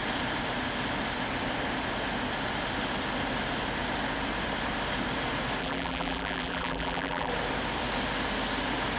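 Virgin Voyager diesel multiple unit moving slowly through the station, its underfloor diesel engines giving a steady drone. About two thirds of the way in, a sharper hiss joins it.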